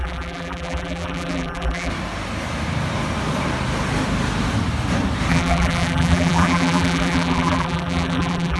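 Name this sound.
vehicle engine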